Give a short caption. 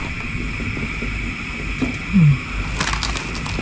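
Plastic Maggi instant-noodle packets crinkling and dry noodle cakes being broken and crumbled into a saucepan, in several bursts of crackly rustling over a steady hiss.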